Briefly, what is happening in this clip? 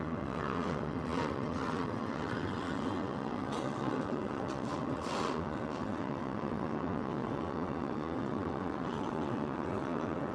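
Freight train of double-stack container cars and autorack cars rolling past at close range: a steady rumble of wheels on rail.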